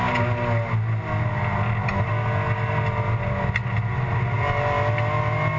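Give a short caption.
Alfa Romeo 156 GTA race car's V6 engine heard from inside the cockpit at racing speed. The engine note climbs under throttle and drops or breaks several times at gear changes and lifts.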